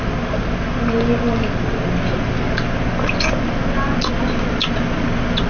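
Close-up eating sounds: chewing a mouthful of chicken curry and rice eaten by hand, with a handful of sharp wet mouth clicks and smacks between about two and a half and four and a half seconds in.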